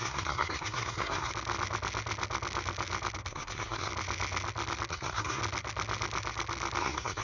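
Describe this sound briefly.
Small fishing boat's motor running steadily under way at speed, close to the microphone, with a fast, even beat.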